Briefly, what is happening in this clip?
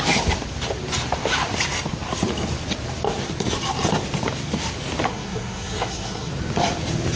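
Cardboard phone packaging being handled: faint rustling and scraping of boxes, with scattered light taps and clicks as they are lifted and set down.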